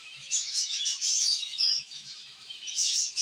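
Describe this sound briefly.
A colony of zebra finches calling together, a dense, continuous chatter of many short, high chirps.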